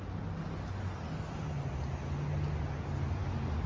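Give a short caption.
Steady road-traffic noise with a low engine drone from passing or nearby vehicles.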